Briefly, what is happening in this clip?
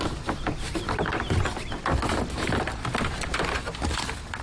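Irregular knocks, clicks and rattles of plastic outfitting parts being handled and adjusted inside a whitewater kayak's plastic hull.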